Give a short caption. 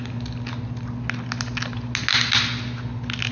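King crab leg shell cracked and snapped apart by hand to get the meat out without scissors.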